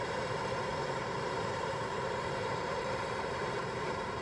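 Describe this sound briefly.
MAP gas hand torch burning with a steady hiss. Its flame is on the steering knuckle around a stuck tie rod end's tapered stud, heating the metal so it expands and lets the taper drop out.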